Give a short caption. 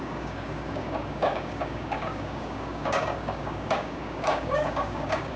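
Screwdriver scraping and clicking against the metal of a gas stove as the seized burner valve is pried and worked loose: irregular sharp clicks and scrapes.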